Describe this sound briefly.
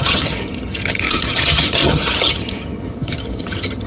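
Knife chopping leafy greens on a cutting board: a run of sharp, irregular knocks of the blade striking the board, coming in quick clusters.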